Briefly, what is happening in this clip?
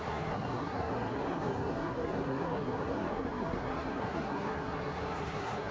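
Steady road-traffic noise with vehicle engines running close by, a low hum under an even rush. There are a few brief knocks.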